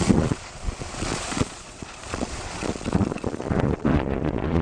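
Wind rushing over the microphone of a camera carried downhill on skis, buffeting it in irregular low gusts.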